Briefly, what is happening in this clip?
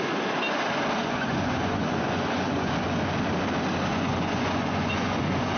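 Kubota ER-447 combine harvester running under load as it cuts rain-flattened (lodged) rice.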